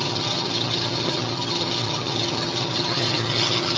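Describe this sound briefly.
Saltwater aquarium pump running: a steady low electrical hum with the hiss of water being moved through the tank.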